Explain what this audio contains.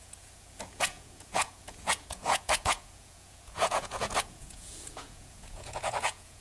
Pen on paper, clicking pen and tumbling it around